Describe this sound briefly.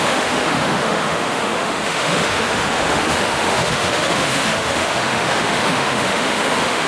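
Small waves breaking and washing up a sandy beach: a steady rush of surf that swells and eases slightly as each wave comes in.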